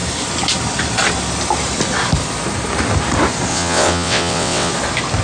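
Bare feet stepping through shallow floodwater on a hard floor: a scatter of short soft clicks and light splashes at irregular intervals, about one or two a second, over a low steady background hiss.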